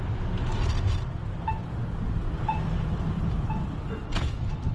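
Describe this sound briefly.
City street traffic and a steady low rumble heard from a moving bicycle.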